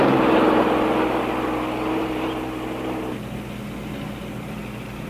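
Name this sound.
car engine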